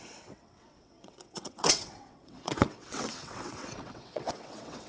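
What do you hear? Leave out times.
Large cardboard box being cut open with a box cutter and handled.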